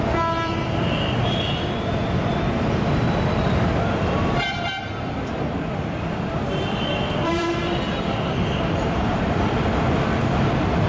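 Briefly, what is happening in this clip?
Bus depot din: bus engines running.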